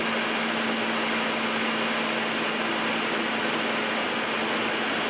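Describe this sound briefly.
Steady jet engine and airflow noise heard inside an aircraft cabin in flight.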